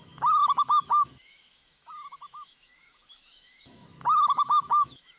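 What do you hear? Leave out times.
Zebra dove (perkutut) calling.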